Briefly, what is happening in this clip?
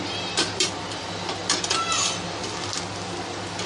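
Skimmer spoon knocking against a steel cooking pot as boiled pasta is scooped out.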